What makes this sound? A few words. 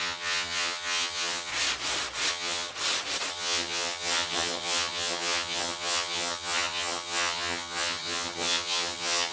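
sanding board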